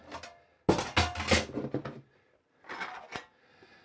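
A plate holder being opened and the exposed tintype plate taken out. A run of clicks, scrapes and light clatter comes about a second in, with a few more clicks near the end.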